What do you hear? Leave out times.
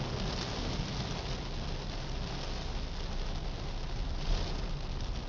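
Heavy rain pattering steadily on a car's roof and windshield, heard from inside the cabin, with a steady low rumble of the moving car underneath.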